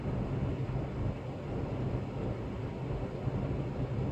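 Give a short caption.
Steady engine and tyre noise of a car driving along an expressway.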